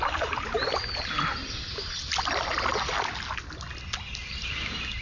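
Kayak paddle dipping and splashing in river water in two bouts of strokes. A bird gives one short whistle about a second in.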